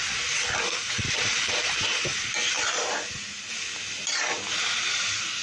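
Boiled wax apples in syrup sizzling in a kadai over fried whole spices, stirred with a spatula: a steady hiss with a few scraping strokes, the sharpest about four and a half seconds in.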